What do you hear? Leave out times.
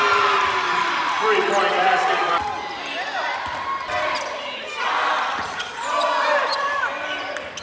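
A basketball dribbled on a hardwood court during live play: sharp repeated bounces, with voices calling out across the gym.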